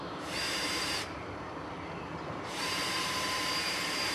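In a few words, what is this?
cordless drill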